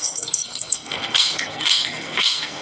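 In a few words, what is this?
kitchen knife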